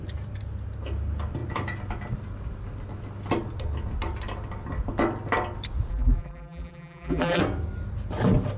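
Short metallic clicks and taps from a hand fitting a Dzus hood fastener, with nylon washers and an E-clip, into a tractor's sheet-metal hood flap. The loudest clicks come close together near the end.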